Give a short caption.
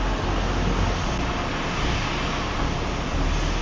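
Jet engine noise from an arriving Boeing 737-800 with CFM56 engines.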